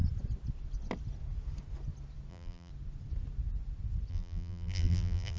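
Low rumbling and irregular thumps of handling and wind noise on a handheld camera's microphone. There is a sharp click about a second in, a faint steady hum through the middle, and a short hiss near the end.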